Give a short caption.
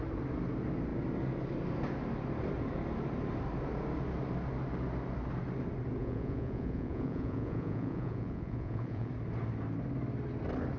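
Supermoto motorcycle's single-cylinder engine running at a steady, moderate speed as it is ridden through a concrete tunnel.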